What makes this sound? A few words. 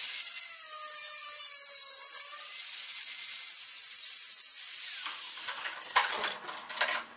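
angle grinder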